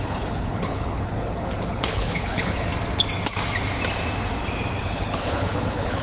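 A steady low hum with scattered sharp knocks, about eight of them at uneven intervals, and short high squeaks.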